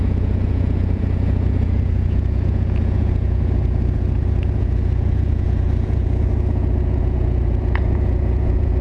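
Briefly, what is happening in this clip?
Single-engine Mooney's piston engine and propeller running steadily, heard from inside the cockpit.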